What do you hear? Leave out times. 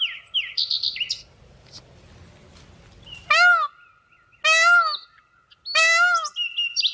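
Birds calling.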